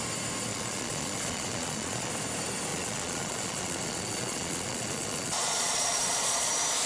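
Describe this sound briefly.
TAI/AgustaWestland T129 attack helicopter running on the ground with its rotors turning: a loud, steady high-pitched turbine whine.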